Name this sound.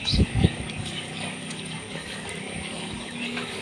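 bird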